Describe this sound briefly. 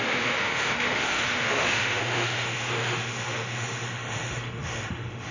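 Water spray from a Southern Pride Turbo in-bay automatic car wash hitting the car, heard from inside the cabin.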